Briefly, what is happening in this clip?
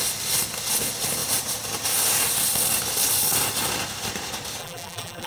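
Black Cat Fiesta Grande firework fountain spraying sparks.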